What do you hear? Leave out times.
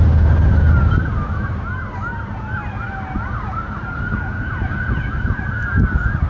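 Emergency vehicle sirens sounding, one in a slow wail that rises and falls.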